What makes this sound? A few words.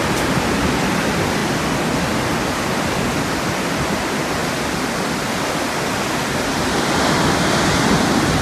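ocean waves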